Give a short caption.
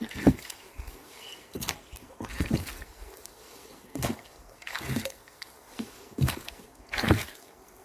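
Rowboat being rowed with a steady stroke rhythm.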